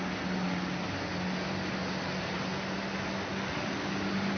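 The electric motor of a Lima OO gauge Class 60 model diesel locomotive runs at a steady speed on half power, giving an even hum with a low steady tone. The motor is cold from little use.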